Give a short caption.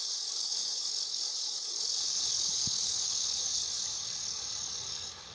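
A cicada singing a shrill, buzzing call.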